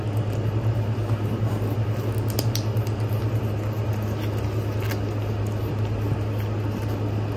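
A cat licking a paste treat from a stick pouch: quick, small wet licking and smacking clicks, over a steady low hum.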